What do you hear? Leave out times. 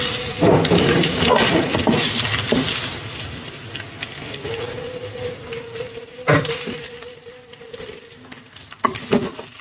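Metal spatula scraping and clinking against a metal kadai as parboiled chicken pieces and onions are stirred and fried.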